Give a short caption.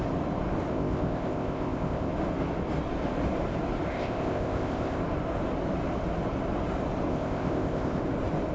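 Inside a Soviet-type 81-717.5/714.5 metro car running at speed through a tunnel: a loud, steady noise of the train's wheels and running gear on the rails.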